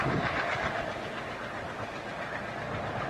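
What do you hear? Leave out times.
Fast passenger train passing with rapid clickety-clack of wheels over rail joints.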